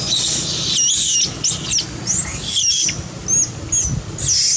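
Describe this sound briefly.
Young macaque screaming in distress: several shrill squeals in quick succession, each rising and falling in pitch.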